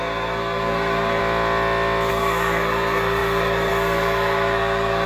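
Air compressor running with a steady, even hum.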